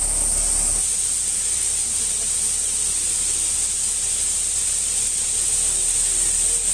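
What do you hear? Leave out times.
Crushed stone pouring out of a tipper truck's raised bed.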